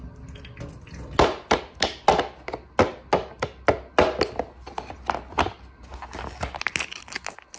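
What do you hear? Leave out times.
Cup ramen being handled and mixed: seasoning and sauce packets crinkling and tearing open, and metal chopsticks clicking and scraping against the paper cup while stirring the noodles. Sharp clicks come in runs with stretches of rustling between.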